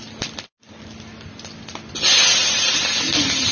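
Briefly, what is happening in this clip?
Light crackling of masala and cumin seeds in a little hot oil in an iron kadhai.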